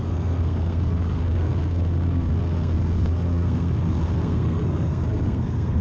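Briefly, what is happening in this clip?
Twin-turboprop airliner's engines and propellers heard from inside the cabin: a loud, steady low drone with the landing gear extended.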